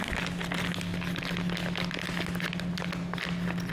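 Plastic parts bag crinkling irregularly as hands work small rubber and metal parts of a valve repair kit around inside it, over a faint steady low hum.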